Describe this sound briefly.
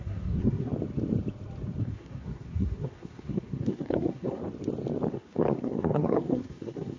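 Wind buffeting the microphone: an irregular low rumble that rises and falls in gusts.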